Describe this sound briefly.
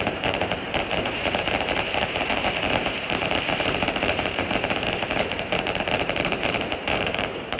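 Fireworks display.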